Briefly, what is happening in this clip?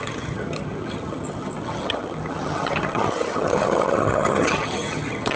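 Skateboard wheels rolling over stone pavement in three runs, each broken by sharp cracks of the board striking the ground.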